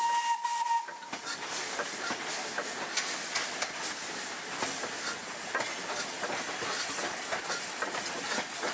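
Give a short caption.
Small industrial steam locomotive working a train, heard from its footplate: steady chuffing and running clatter.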